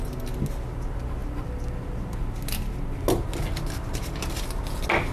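Paper banknotes crackling and rustling as a stack of bills is handled and counted by hand, with a few crisp snaps, the loudest about five seconds in.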